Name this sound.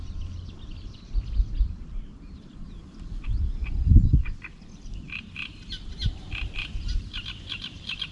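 frog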